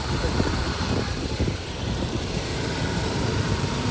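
A moving motor scooter and the road under it, with wind rumbling over the microphone as it rides.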